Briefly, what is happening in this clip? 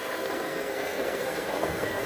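Cheap toy-grade robot vacuum cleaner running.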